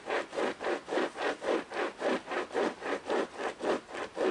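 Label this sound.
hand chainsaw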